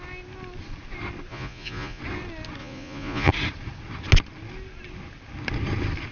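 Skis sliding and scraping over packed snow on a downhill run, with faint wavering tones in the first half. Two sharp knocks come a little under a second apart midway through, the second the loudest, and a rougher swell of scraping comes near the end.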